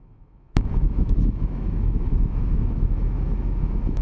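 Loud, steady low rumble of road and wind noise inside a moving Tesla's cabin, cutting in abruptly under a second in.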